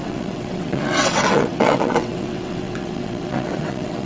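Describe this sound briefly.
Fish and knife handled on a wooden cutting board.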